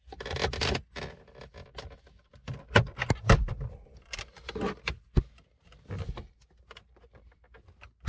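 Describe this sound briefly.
Irregular clicks, knocks and short scrapes of hard plastic trim being handled in a car's centre console.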